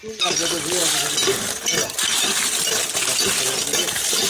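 Water poured onto a woven bamboo basket of freshly caught fish, splashing over them with a dense crackling patter that starts suddenly about half a second in.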